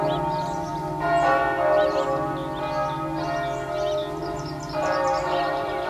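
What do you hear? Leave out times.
Several church bells in the church tower at Picquigny castle ringing together in a continuous peal. Their strokes at different pitches overlap, and the ringing hangs on without a break.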